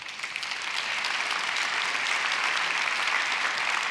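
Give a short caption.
Audience applauding.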